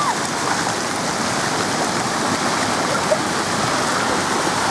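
Steady rush of pouring, splashing water.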